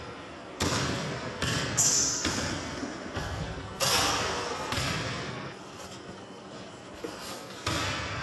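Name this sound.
basketball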